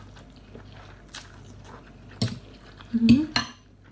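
Metal cutlery clinking against a large glass bowl during eating, in a few separate sharp clicks. The loudest moment comes near the end, where a click meets a brief voice sound.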